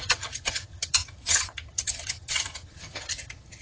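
Foil wrapper of a Pokémon EX Dragon booster pack being peeled open slowly and carefully: a faint, irregular run of small crinkles and clicks.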